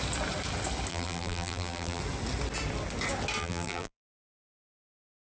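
Beaten egg sizzling on a hot flat steel griddle: a steady frying hiss with a few light clicks, cutting off abruptly into dead silence about three and a half seconds in.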